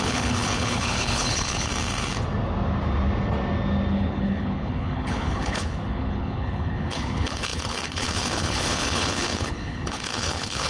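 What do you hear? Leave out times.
Electric arc welding of an exhaust flex pipe into the exhaust pipe: a steady crackling hiss from the arc.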